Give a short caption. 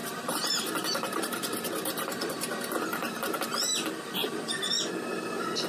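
A few short, high squeaky chirps over a steady patter of light clicks and taps.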